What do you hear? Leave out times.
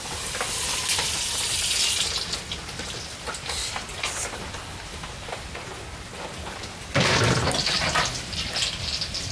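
Cooking oil sizzling in a pan as it heats.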